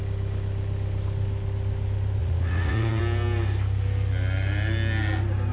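Holstein calves bawling: two drawn-out calls of about a second each from about two and a half seconds in, and a third starting near the end. A steady low engine hum runs underneath.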